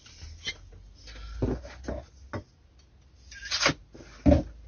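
Trays and a knife being moved about on a tabletop: a handful of light knocks and scrapes, the loudest near the end.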